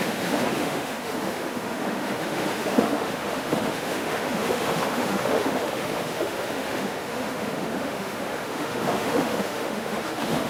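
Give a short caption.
Sea waves and wind.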